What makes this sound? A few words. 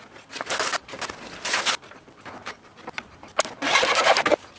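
chisel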